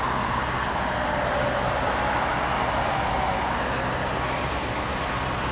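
Truck-mounted crane's engine running steadily under load as it hoists a heavy load, with a faint higher whine over a constant low drone. Road traffic noise is mixed in.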